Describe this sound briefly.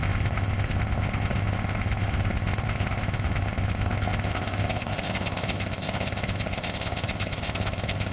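North American T-28 Trojan's Wright R-1820 nine-cylinder radial engine running steadily as the aircraft taxis.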